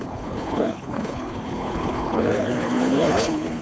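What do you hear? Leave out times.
KTM 250SX two-stroke dirt bike engine revving hard.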